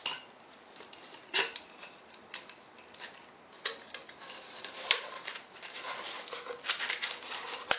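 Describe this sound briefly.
Irregular light metallic clinks, taps and rustling as a folding titanium camping wood stove and its parts are handled and packed into their bag, coming in clusters with quieter gaps between.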